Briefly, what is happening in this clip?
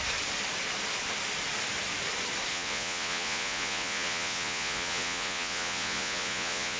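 Steady rushing of running water, like a mountain stream or small waterfall, an even hiss with no change in level.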